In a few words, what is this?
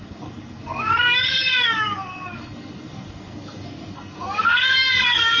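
cat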